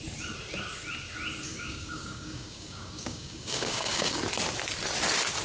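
A bird faintly sings a quick run of five or six repeated notes. About three and a half seconds in, dry leaves and twigs begin crunching and rustling underfoot, with a few sharp snaps.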